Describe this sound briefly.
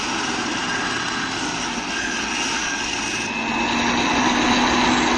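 Corded electric drill switched on and running steadily, spinning an abrasive wheel in its chuck that grinds the flat face of a hand-forged knife blade. The motor hum and grinding hiss start suddenly and swell and ease several times as the blade is worked.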